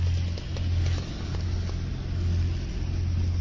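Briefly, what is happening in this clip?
Cat purring close up while being stroked.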